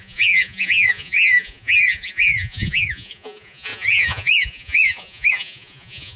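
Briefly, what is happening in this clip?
Domestic goslings peeping, a quick run of short high calls that rise and fall.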